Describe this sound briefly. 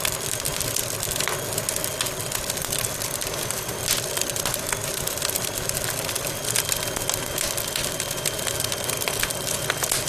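Wood fire burning in a fireplace: logs crackling with frequent sharp pops.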